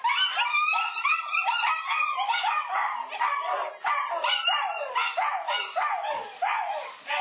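Puppy barking in a rapid, unbroken string of high-pitched yips, about two to three a second.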